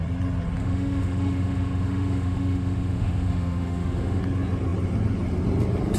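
Car engine running steadily with a low drone, swelling briefly in pitch right at the start. A sudden burst of hiss comes near the end.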